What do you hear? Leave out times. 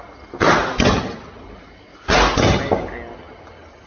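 Aerial fireworks shot off in a quick series: about eight sharp bangs, irregularly spaced, each with a short ringing tail.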